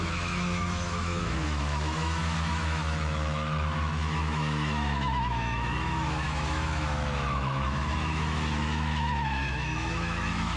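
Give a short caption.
Sport motorcycles revving hard and held at high revs, with rear tyres skidding and squealing on tarmac as they drift and spin in circles.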